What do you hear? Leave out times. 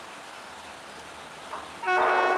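Horn of an approaching Indian Railways electric locomotive.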